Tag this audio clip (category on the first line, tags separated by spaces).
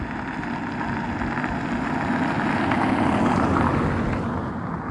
Sound effects > Vehicles
car studded-tires moderate-speed passing-by wet-road asphalt-road